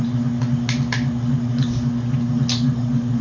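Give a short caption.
A steady low hum, like an electric fan motor running, under scattered sharp clicks and cracks as a cooked mud crab is picked apart and eaten by hand.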